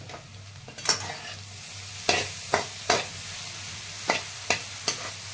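Steel spatula stirring and scraping egg bhurji (spiced scrambled eggs) around a frying pan over a light sizzle. About eight sharp scrapes come at uneven intervals, starting about half a second in.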